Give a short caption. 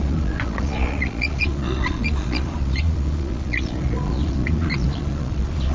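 Young chicken peeping: short high-pitched peeps, often in quick runs of two or three, scattered throughout over a steady low background hum.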